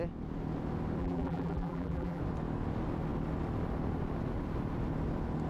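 Yamaha LC135 moped's single-cylinder four-stroke engine running at a steady cruise of about 70 km/h, its tone holding steady, under wind and road noise from riding.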